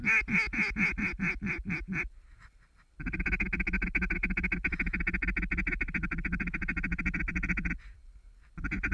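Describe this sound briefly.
Duck call blown by a hunter, making raspy quacking blasts.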